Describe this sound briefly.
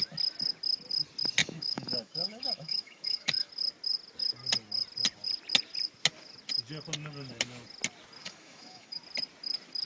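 Crickets chirping in a steady, high pulsing trill.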